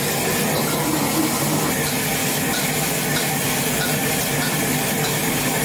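Steady rushing hiss of a busy restaurant kitchen during cooking.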